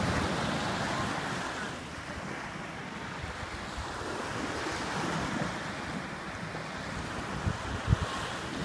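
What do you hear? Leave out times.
Small waves breaking and washing up on a sandy beach.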